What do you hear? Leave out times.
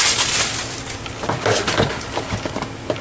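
Cellophane shrink-wrap being torn and crumpled off a trading-card hobby box, with irregular crinkling and small clicks from the cardboard box and foil card packs being handled.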